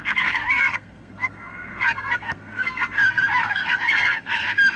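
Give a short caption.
A flock of waterfowl calling.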